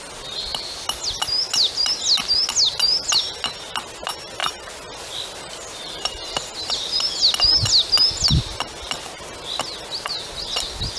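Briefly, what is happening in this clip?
Small carving axe chopping a wooden spoon blank held upright on a stump.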